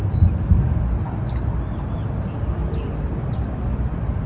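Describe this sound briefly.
Birds calling.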